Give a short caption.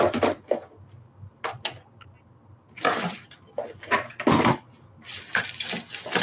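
A plastic-bodied Brother sewing machine being lifted, set down on a wooden table and handled, giving a string of irregular knocks, clunks and rattles.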